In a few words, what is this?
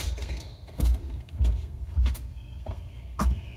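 footsteps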